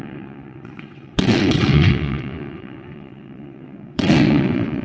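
Two aerial firework shells bursting close overhead, one about one and a half seconds in and the next near the end. Each gives a sharp bang followed by a long rolling rumble that fades.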